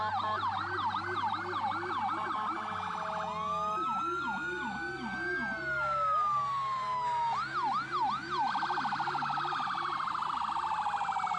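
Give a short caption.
Several fire engine sirens sounding at once, overlapping.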